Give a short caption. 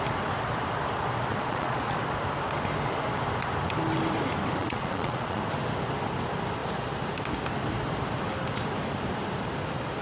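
Steady high-pitched drone of an insect chorus, with scattered faint clicks and crackles in dry pine straw.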